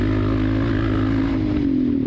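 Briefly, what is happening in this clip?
Yamaha Raptor 700 quad's single-cylinder four-stroke engine running under load while ridden, its pitch rising and falling again and again as the throttle is opened and closed, over a steady rush of noise.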